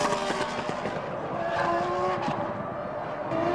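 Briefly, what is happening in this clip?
Ferrari F2003-GA's V10 Formula One engine at high revs as the car runs past.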